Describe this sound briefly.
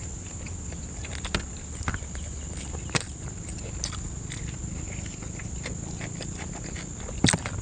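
Close-up mouth sounds of a person chewing grilled sausage: scattered wet clicks and smacks.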